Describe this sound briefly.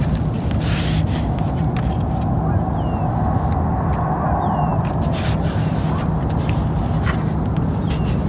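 Handling of a 3D-printed plastic model airplane.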